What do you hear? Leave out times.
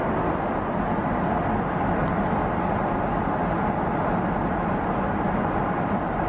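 Steady in-flight cabin noise of a Boeing 777: an even rush of engine and airflow.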